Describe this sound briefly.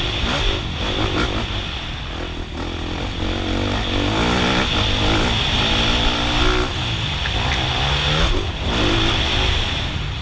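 Motocross bike engine revving hard and easing off, its pitch climbing and dropping again several times as the bike is ridden round the track.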